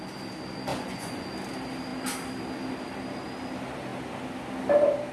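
Steady mechanical hum with a few held tones, with a brief louder sound about four and a half seconds in.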